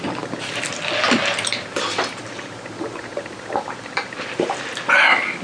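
Close-miked eating sounds: soft chewing, then a slurping sip of a drink through a straw about five seconds in. A sharp knock follows as the cup is handled.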